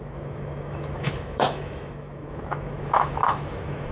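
A few sharp plastic clicks and knocks from a battery-powered motion-sensor LED light being handled, taken out of its mount and turned. The strongest click comes about one and a half seconds in.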